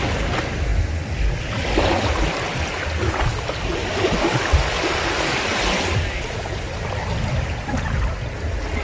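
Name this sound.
sea waves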